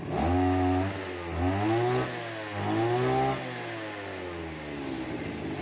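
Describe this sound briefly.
Robin NB262 brush cutter's 26cc two-stroke engine revved in quick repeated throttle blips.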